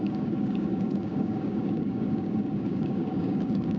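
Jet airliner cabin noise during the landing roll: a loud, steady rumble of the engines and the wheels on the runway, with a faint steady hum above it.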